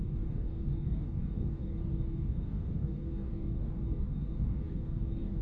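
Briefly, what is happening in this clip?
Airbus A320 cabin noise on the ground: the engines at idle give a steady low rumble with a constant hum and a faint high whine over it, with no change in power.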